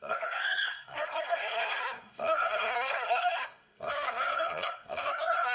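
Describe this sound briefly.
Hungry piglet squealing over and over for food.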